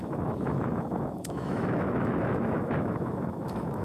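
Wind buffeting the microphone: an uneven low rush of noise, with one sharp click about one and a half seconds in.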